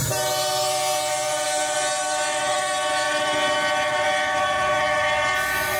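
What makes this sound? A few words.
train horn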